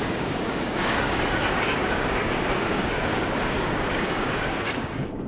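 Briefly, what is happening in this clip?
Ocean surf washing and breaking as a steady rush of water.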